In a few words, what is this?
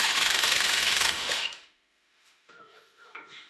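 impact wrench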